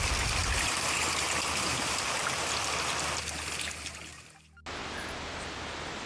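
A small mountain stream trickling and splashing down granite rocks, with a hand held under the flow. The water fades out about four and a half seconds in and gives way to a steady hiss.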